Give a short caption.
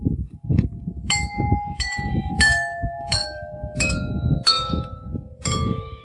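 Large hanging metal tube chimes struck one after another with a stick.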